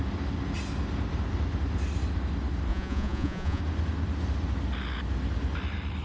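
Norfolk Southern diesel-electric freight locomotives passing at close range: a deep, steady diesel engine rumble with steel wheels rolling over the rails. There are a couple of sharp clicks early on, and a higher hiss comes in about five seconds in.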